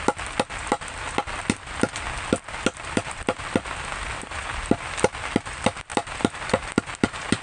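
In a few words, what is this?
knife chopping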